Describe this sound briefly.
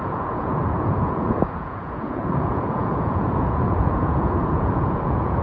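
Steady rushing noise of a muddy flash flood torrent pouring down a rocky wadi, with wind buffeting the microphone.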